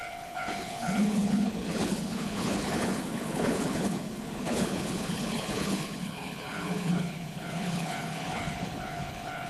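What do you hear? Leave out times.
Level-crossing warning bell ringing in a fast, even repeating ding while a train runs past over the rails.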